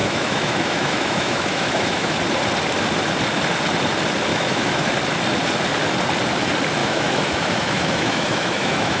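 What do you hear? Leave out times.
Small woodland waterfall: creek water pouring over a jam of sticks and logs with a steady, even rushing splash.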